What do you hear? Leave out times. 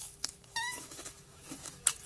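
Baby macaque munching an apple: a few scattered sharp crunches and clicks.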